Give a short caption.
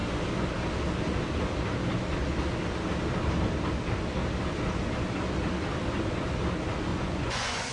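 Commercial pre-rinse spray nozzle hissing against stacked metal sheet pans.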